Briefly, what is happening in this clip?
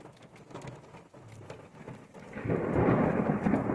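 Rain falling through conifer forest with scattered drop ticks.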